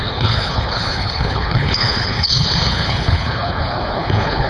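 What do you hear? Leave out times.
Basketballs bouncing on a hardwood gym floor, a few sharp thuds scattered over a steady background rumble.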